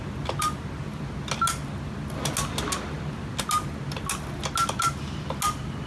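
Stainless-steel payphone keypad being dialled: about ten key presses at an uneven pace, each a sharp click with a short beep, as a phone number is punched in.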